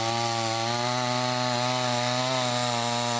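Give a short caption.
Stihl two-stroke chainsaw running.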